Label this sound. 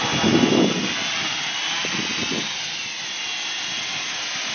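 quadcopter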